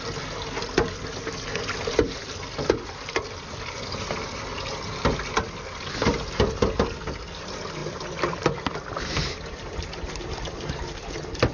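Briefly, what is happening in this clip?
Shire horse drinking from a metal water trough: irregular slurps, splashes and knocks of water in the trough.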